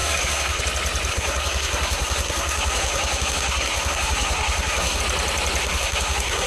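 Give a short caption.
Honda Vario scooter's liquid-cooled single-cylinder engine idling with a rough, rattling sound, which the mechanic puts down to a worn cam chain tensioner.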